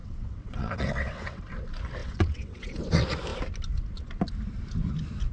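Raccoons eating peanuts and cookies: scattered crunching and sharp clicks, with two louder rustling stretches, about half a second in and about three seconds in, as a raccoon's fur brushes against the microphone.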